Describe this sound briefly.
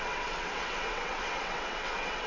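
Steady mechanical noise of container-loading crane machinery.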